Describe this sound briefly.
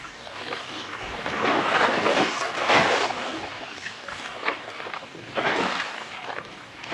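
Water and mud splashing in several loud surges as a mass of crocodiles thrash in a shallow muddy pool.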